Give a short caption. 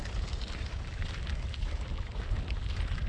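Wind buffeting the microphone as a low rumble.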